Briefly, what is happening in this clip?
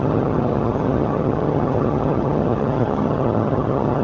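Pilatus PC-12's single turboprop engine and propeller heard from inside the cockpit: a loud, steady drone through the final approach and the rollout on the runway.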